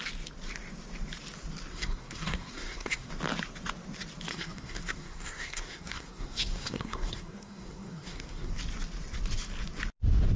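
Grass fibres rustling and crackling faintly in the hands as they are twisted into cord, with many small irregular clicks. Near the end the sound cuts out briefly and a louder low rumble takes over.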